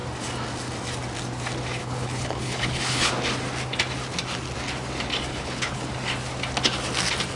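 Scattered small clicks and rustling of gloved hands fitting the timing-belt idler pulley and its bolt by hand. A steady low hum runs underneath and stops near the end.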